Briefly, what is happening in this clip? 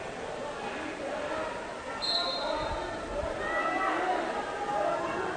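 Players and spectators calling out and chattering in a school gymnasium, the voices scattered and not close to the microphone.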